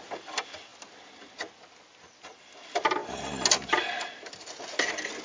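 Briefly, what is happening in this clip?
New metal brake line being bent by hand under the vehicle.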